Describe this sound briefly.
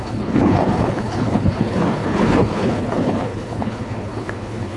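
Indoor shop ambience: a steady low hum.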